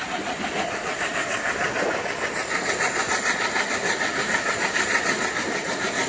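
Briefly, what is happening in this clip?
Twin WDM3A ALCO diesel locomotives working hard as the train pulls away, their engines chugging steadily under load.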